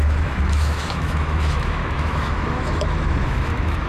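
Steady rush of road traffic and wind on the microphone while riding a bicycle along a wide city street, with a low rumble that eases about a second in.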